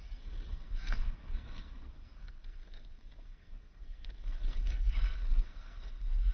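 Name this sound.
wind and water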